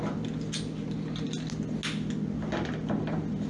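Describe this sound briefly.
Scattered clicks, knocks and rattles of a screwdriver and the plastic cabinet parts of an LG top-load washing machine as it is taken apart, over a steady low hum.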